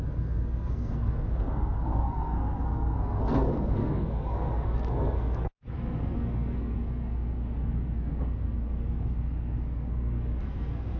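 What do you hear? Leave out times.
Cabin running noise of a Shinkansen bullet train.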